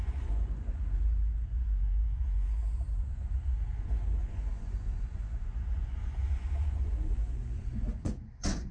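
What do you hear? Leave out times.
Cars passing close by on a highway over a steady low rumble.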